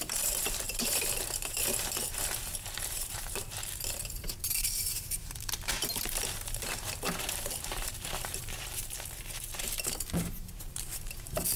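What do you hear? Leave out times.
Egg-shaped gym chalk stones crunching and crumbling as a hand squeezes and presses them, a dense run of dry crackles and snaps, over a steady low hum.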